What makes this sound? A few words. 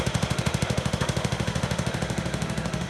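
go-kart engine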